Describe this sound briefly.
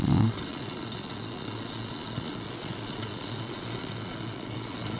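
Poached chicken roulades browning in hot oil in a frying pan, giving a faint, steady sizzle, with a steady low hum underneath.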